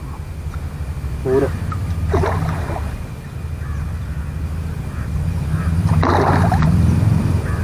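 A crow cawing a couple of times over a low steady rumble, then a single sharp splash about six seconds in where the hooked fish breaks the surface at the end of the fishing line.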